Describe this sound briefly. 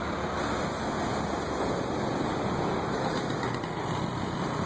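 V-twin engine of a Morgan three-wheeler running steadily close by, with a low rumble.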